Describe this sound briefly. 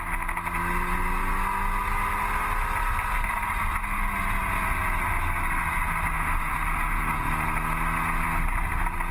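Onboard sound of a 1960 Cooper T-52 Formula Junior's engine at racing speed, its pitch climbing and dropping again and again as it pulls through the gears.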